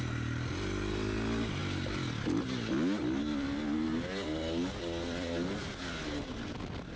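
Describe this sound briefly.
Motocross bike engine revving hard and backing off over and over, its pitch climbing and dropping with throttle and gear changes.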